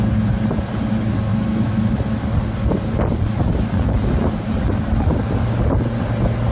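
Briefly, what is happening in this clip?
Pontoon boat's outboard motor running steadily under tow load, a constant low hum over the rush of the wake and wind on the microphone.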